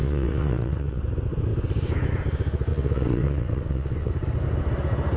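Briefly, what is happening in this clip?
Scooter engines idling steadily at close range, a small single-cylinder Honda Click 150i among them.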